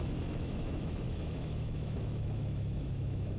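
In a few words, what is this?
motorcycle engine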